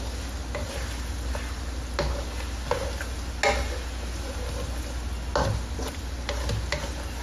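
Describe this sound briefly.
Wooden spatula stirring chicken feet curry in a non-stick wok over a steady sizzle, with a few sharp knocks of the spatula against the pan.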